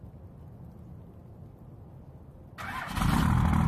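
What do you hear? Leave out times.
Cummins diesel pickup engines in a cold-start sequence.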